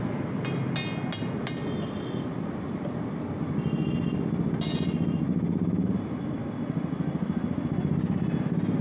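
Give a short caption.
Roadside street traffic: vehicle engines rumbling past, with short horn toots now and then.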